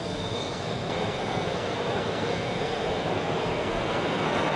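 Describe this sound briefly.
F-35B's Pratt & Whitney F135 jet engine running loud on a ship's flight deck, with abrupt changes where shots are cut together.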